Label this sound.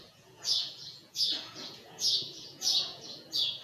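bird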